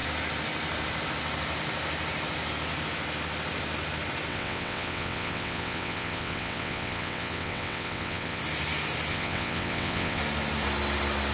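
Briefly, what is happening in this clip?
Large wood band sawmill running steadily with a mechanical hum while the log is positioned, not cutting.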